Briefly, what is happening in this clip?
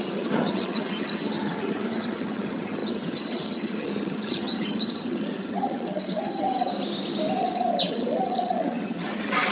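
Small birds chirping.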